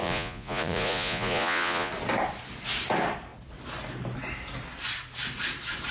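Cardboard takeaway food box handled and moved about on a table: scraping and rubbing sounds, with one sharp knock about three seconds in as it is set down.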